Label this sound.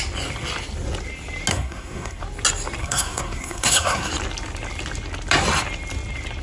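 stirring pot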